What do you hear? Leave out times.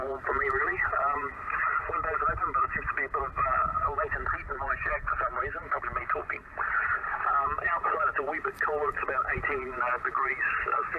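Single-sideband voice of a distant amateur station heard through the HF transceiver's speaker: narrow, thin speech with static.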